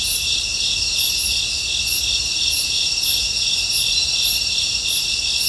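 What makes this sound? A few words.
cricket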